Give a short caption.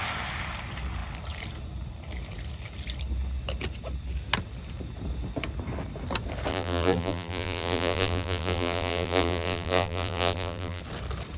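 Soft sizzle of eggs cooking in a steel wok on a small gas burner, with scattered light taps and clicks.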